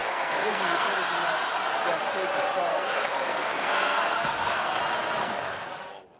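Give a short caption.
A basketball crowd cheering and shouting, many voices over one another with applause.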